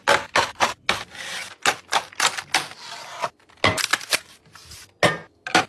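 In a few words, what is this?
cans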